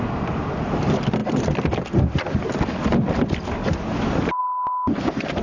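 Scuffling in the back seat of a police car: clothing rustling and repeated knocks and bumps against the seat and door, over a steady hiss. About four and a half seconds in, a short steady censor beep cuts in over the sound.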